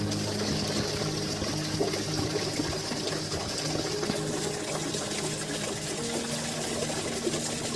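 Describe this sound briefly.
Steady rushing of flowing water.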